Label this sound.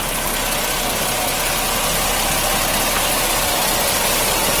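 car engine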